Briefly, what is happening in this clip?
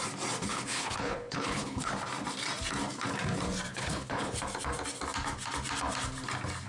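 Vigorous scrubbing: rapid back-and-forth rubbing strokes against a hard surface.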